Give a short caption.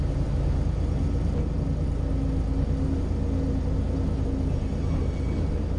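Diesel locomotive engine running steadily while the locomotive rolls along the track, heard close beside its exhaust stack.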